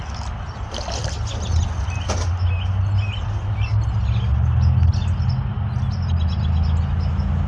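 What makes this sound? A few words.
birds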